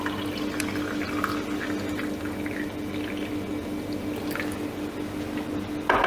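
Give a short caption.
Hot water poured from an electric kettle into a ceramic mug holding a tea bag, with faint trickling and dripping over a steady low hum.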